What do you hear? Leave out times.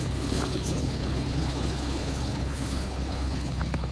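Motor traffic on a main road.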